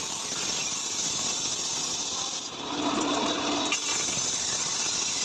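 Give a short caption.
Large circular saw bench ripping mahogany planks, the blade running continuously. Its sound changes to a lower-pitched ringing tone in several stretches, typical of the blade biting into the wood.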